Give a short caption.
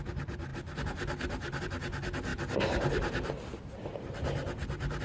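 A colouring pencil scratching over paper in rapid, even back-and-forth strokes as an area is shaded in green.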